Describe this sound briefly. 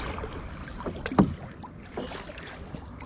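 Kayak being paddled on a river: paddle blades dip and swish through the water on alternating sides, with water lapping at the hull.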